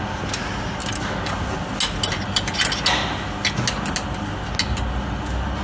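Irregular metallic clicks and taps as the screws holding a bottle washing machine's guide wheels are tightened by hand, the loudest click about two seconds in and a quick cluster of clicks around three seconds.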